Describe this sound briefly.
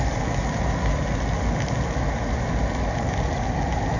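Food sizzling on a barbecue grill, with a steady low rumble under it and a few sharp clicks.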